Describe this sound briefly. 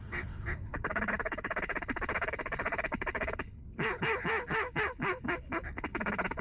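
Mallard duck call blown in four long runs of rapid quacks and feed-call chatter, with short pauses between.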